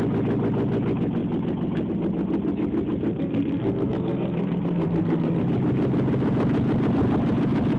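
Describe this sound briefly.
AMC 360 two-barrel V8 idling with the driver's-side exhaust manifold removed, the exhaust coming straight out of the open head ports: really loud.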